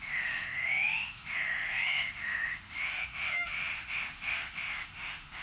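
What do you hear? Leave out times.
Andean cock-of-the-rock males calling: a few longer, wavering calls first.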